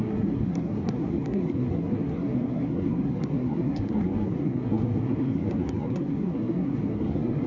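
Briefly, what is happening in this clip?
Steady cabin noise of an Airbus A319 in flight, heard from a window seat beside the wing: the even rush of air along the fuselage mixed with the drone of its CFM56-5B5 turbofan engine, with a faint steady hum in it.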